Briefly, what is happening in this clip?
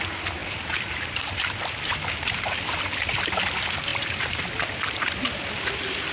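Footsteps of people walking in sandals along a dirt path through grass: many irregular short clicks and scuffs, over a steady hiss.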